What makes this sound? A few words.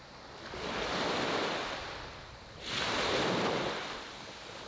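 ocean waves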